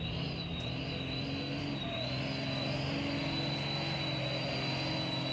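Heavy diesel tanker truck engine running under load as the truck crawls through deep mud, with a steady high-pitched whine over the engine note.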